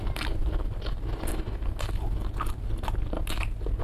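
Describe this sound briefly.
Close-miked mouth sounds of a person chewing and swallowing food, with many small wet clicks and smacks.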